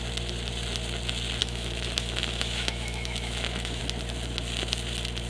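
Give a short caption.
Stick welding arc from a 3/32-inch 7018 rod, crackling steadily over a steady low hum.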